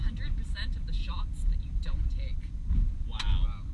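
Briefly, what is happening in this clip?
Steady low engine and road rumble inside a moving truck's cab, with voices over it.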